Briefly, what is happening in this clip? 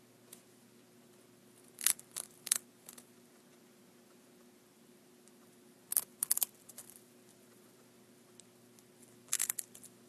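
Guinea pig biting into a crisp puffed-rice treat.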